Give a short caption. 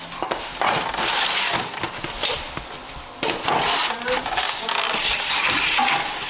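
Metal bread tins clattering and scraping on the floor of a wood-fired oven as baked loaves are pulled out with a long peel and gloved hands.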